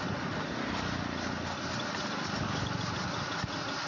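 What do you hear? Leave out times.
A small vehicle engine running steadily while on the move, with a rough, even drone.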